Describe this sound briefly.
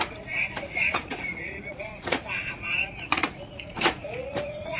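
Scattered sharp plastic clicks and knocks as a laser printer's casing panels are handled and unclipped during disassembly.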